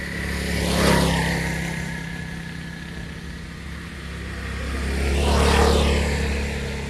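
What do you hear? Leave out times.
Two motor vehicles drive past one after the other, each engine swelling and fading away.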